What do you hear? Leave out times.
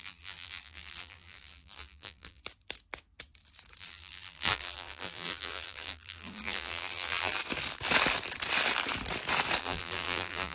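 Plastic candy packaging being handled.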